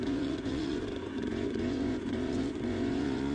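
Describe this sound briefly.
2019 KTM 300 XC two-stroke single-cylinder dirt bike engine running under way, its pitch rising and falling constantly with the throttle.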